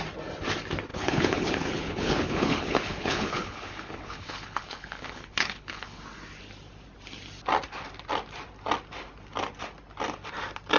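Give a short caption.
Sheets of patterned wrapping paper and tissue paper rustling and rubbing as they are handled, smoothed flat and slid across a desk.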